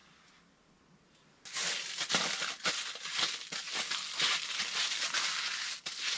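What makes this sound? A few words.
aluminium foil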